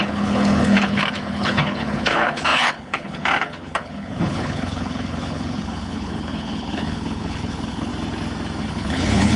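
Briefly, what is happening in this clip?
Dump truck and Case 580 backhoe engines working hard under load while the backhoe is towed up off a soft ledge.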